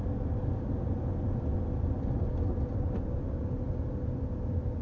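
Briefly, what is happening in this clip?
Road and tyre noise inside a Waymo self-driving car's cabin while it drives at city speed.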